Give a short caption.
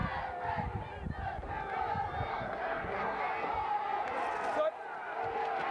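Football crowd shouting and cheering, many voices overlapping at a steady level throughout.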